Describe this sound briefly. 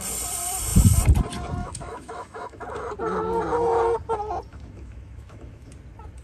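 Chickens clucking.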